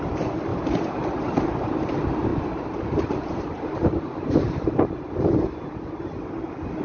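Steady city street traffic noise with wind rumbling on the microphone, and a few short louder bumps around four to five and a half seconds in.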